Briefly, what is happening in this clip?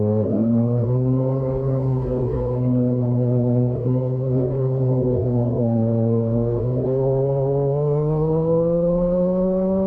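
2024 Kawasaki Ninja ZX-6R 636 inline-four, with an aftermarket M4 exhaust, on the road.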